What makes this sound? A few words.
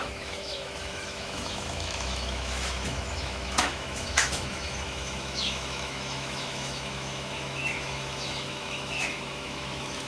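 ambient noise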